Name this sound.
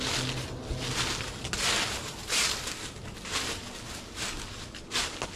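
footsteps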